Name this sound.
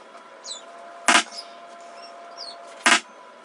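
maul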